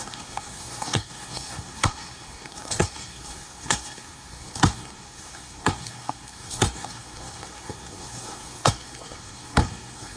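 Hults Bruk 24-inch bushcraft axe chopping into a standing green sapling: about a dozen sharp chops, roughly one a second, with a short pause past the middle.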